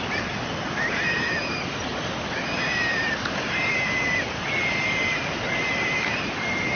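Crested bellbird nestlings begging: a run of thin, level whistled notes, each about half a second long, repeated roughly once a second as the adult comes to the nest. A sharp tick sounds about five and a half seconds in.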